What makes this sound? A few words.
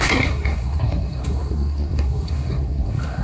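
rooster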